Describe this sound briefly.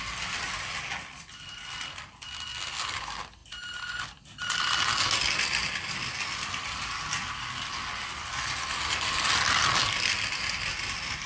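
Small brushed electric motor of a radio-controlled toy car whirring as it drives, its hard plastic wheels rolling on a laminate floor.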